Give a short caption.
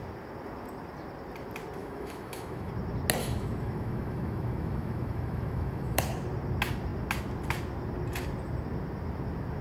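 About a dozen sharp, separate clicks and taps, spaced unevenly with small clusters, from the Tomb guards' metal-tapped heels and rifle drill, over a steady low rumble.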